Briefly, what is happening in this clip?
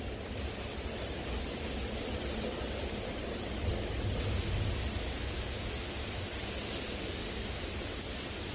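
Derecho winds and heavy rain.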